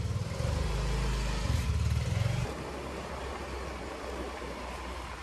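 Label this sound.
motor scooter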